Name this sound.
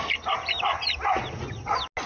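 animal calls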